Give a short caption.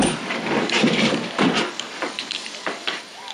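Poker chips being handled on a table: an irregular series of sharp clicks and clatters.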